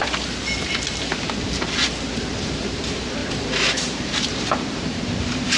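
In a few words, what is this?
caulking gun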